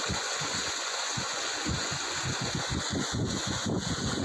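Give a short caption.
Water gushing hard out of the open end of a large black pipe onto rocky ground: a loud, steady rush with uneven low surges.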